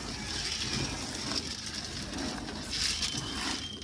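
A hand stirring damp, drained feed grains and pellets in a stainless steel pot, the grain rustling steadily as it is mixed.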